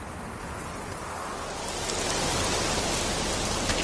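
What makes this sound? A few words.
rain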